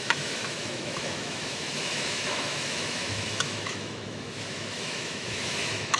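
Metal spoon and fork clinking sharply against a plate three times while scooping and mixing rice, over a steady background hiss.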